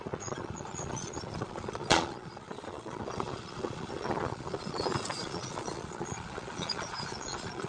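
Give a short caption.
Diesel dump trucks running while tipping soil, their engines and hydraulic hoists working as the beds are raised.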